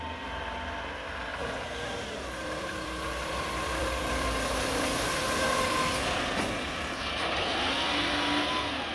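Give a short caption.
Mack front-loader garbage truck with a McNeilus body driving up and past.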